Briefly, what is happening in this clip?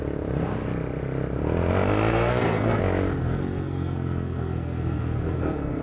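Motorcycle engine running while riding in traffic.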